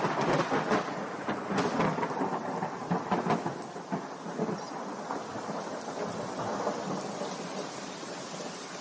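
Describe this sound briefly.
Thunderstorm: steady heavy rain with several rolls of thunder, crackling and rumbling.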